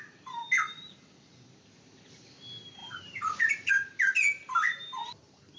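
Straw-headed bulbul (cucak rawa) singing: a short burst of quick whistled notes at the start and a longer one from about two seconds in, with a drawn-out whistle falling in pitch near the end.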